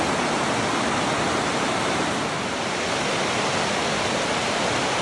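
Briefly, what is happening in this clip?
Water rushing steadily over shallow rock cascades at a waterfall, a constant splashing hiss.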